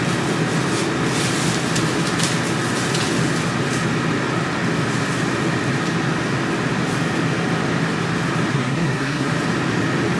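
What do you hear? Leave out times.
Steady, loud drone of running machinery, even in level throughout, with a faint high whine in it. A few faint, brief noises sit on top.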